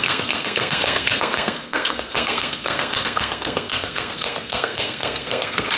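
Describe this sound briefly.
A tarot deck being shuffled by hand.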